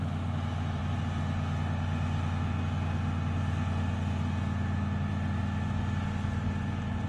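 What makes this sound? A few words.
truck engine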